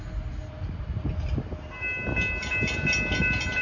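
A train coming through the grade crossing: low rail rumble that grows louder from about halfway, with a rapid run of clicks and steady high-pitched ringing tones setting in at the same time.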